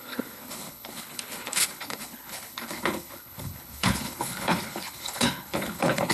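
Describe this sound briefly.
Handling noise as coax cable and its plug are worked by hand.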